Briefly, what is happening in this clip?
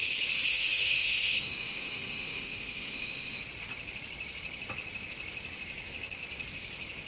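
Night chorus of crickets and other insects.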